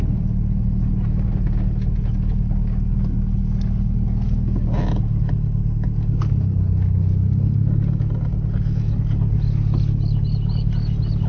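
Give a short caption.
Motor vehicle driving, its engine running steadily with scattered knocks and rattles.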